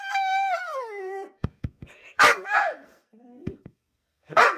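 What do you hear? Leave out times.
Long-haired Weimaraner howling and whining in a string of drawn-out calls that fall in pitch.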